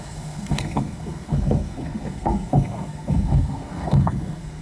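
Small waves lapping against the hull of a small moored boat: irregular low slaps and knocks every fraction of a second over a steady low hum.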